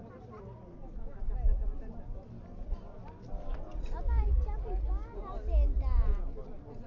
Soundscapes > Urban
Calpe Market 1
street, Tascam-DR-40X, chatter, people, spanish, voices, field-recording, market, wind-clipping-noise